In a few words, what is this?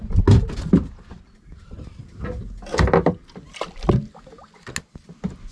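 fishing reel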